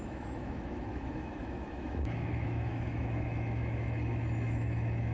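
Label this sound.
motor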